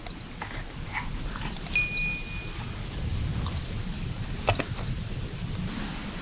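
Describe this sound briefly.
A German shepherd dog sniffing and nibbling at tree bark: faint scattered clicks and snuffles.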